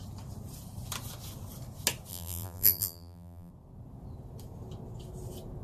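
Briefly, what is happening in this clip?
Scissors snipping cardboard into small plant labels, with faint ticks and a handful of sharp clicks over the first two-thirds, over a steady low hum.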